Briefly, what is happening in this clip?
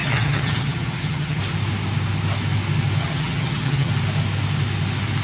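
A steady low machine hum with hiss, such as a running motor or fan. Over it come faint scrapes of a wooden spoon stirring a bulgur and parsley mixture in a pan.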